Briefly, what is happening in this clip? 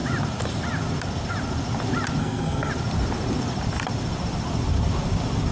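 A distant bird calling a quick run of about eight short notes over a low wind rumble, with a few sharp clicks.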